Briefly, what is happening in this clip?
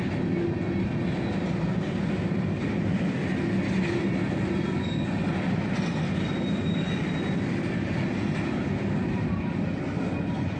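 Freight train's open-top hopper cars rolling past close by: a steady, even rumble and rattle of steel wheels on rail, with faint brief wheel squeals now and then.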